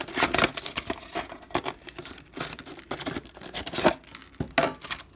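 Clear plastic packaging of a Pokémon card tin being pulled and torn open by hand, crackling and crinkling in irregular snaps, with a few sharper cracks about a half, one and a half and three and a half seconds in.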